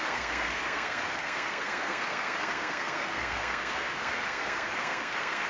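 A large audience applauding, many hands clapping loudly and steadily without a break.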